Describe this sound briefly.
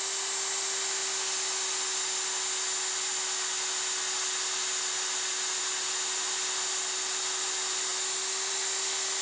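Belt sander clamped in a vise running steadily, a hum with a high whine above it, while the edge of a plastic wingtip adaptor is pressed against the moving sanding belt.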